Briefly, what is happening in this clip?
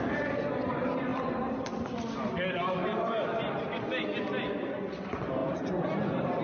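Indistinct voices chattering in a large, echoing hall, with a few sharp knocks of a cricket ball.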